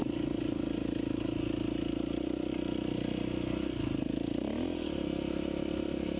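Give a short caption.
Off-road dirt bike engine running at a steady pace along a bumpy dirt trail, the revs dipping and picking up again a few times.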